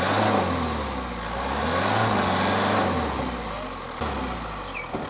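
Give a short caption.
GAZ Sobol 4x4 van's engine revving under load as the stuck van tries to drive out.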